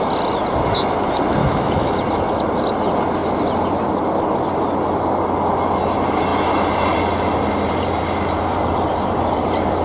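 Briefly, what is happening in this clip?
Distant locomotive running, a steady low hum under outdoor wind noise.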